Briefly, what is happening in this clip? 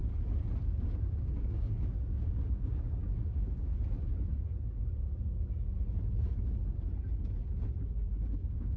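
Cabin of a four-wheel-drive vehicle driving on a rough dirt track: a steady low engine and tyre rumble, with scattered rattles and knocks as it goes over bumps.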